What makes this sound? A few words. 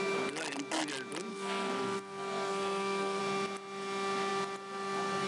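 machine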